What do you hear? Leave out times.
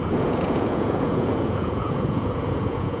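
Yamaha FZ25 motorcycle's single-cylinder engine running steadily while riding at low street speed, with wind rumble on the microphone.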